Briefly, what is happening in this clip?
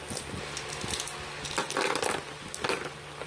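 Plastic ballpoint pens clicking and knocking together.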